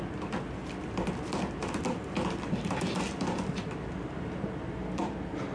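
Kitten claws scratching and tapping on a carpeted cat tree with sisal-rope posts as a kitten climbs and swats at a string toy. There is a run of quick, irregular scratches and taps from about a second in to nearly four seconds, then one sharp tap near the end.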